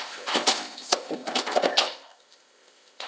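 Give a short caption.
A pickaxe smashing into a stack of stereo speaker cabinets, which crash down and clatter onto stone paving.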